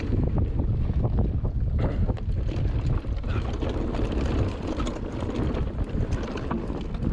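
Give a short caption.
Enduro motorcycle being ridden off-road, heard from an onboard camera.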